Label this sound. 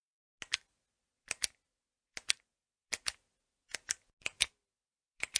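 pen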